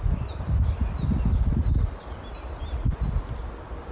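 A small songbird repeating a quick run of high, down-slurred notes, about three a second, over low rumbling noise. A single thump comes a little after three seconds in.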